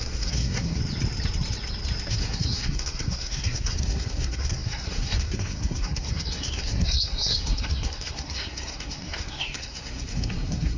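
Outdoor morning ambience with birds: short, falling chirps scattered throughout, a quick cluster of them about seven seconds in. Underneath run a steady high thin whine and an uneven low rumble.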